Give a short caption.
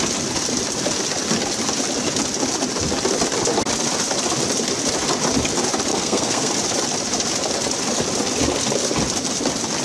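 Steady hiss of water spraying and splashing from the sprinkler jets along the sides of a pole-and-line tuna boat and the churned sea around it.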